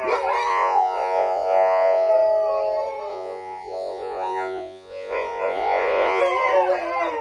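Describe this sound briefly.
Dogs howling together, long wavering howls overlapping one another.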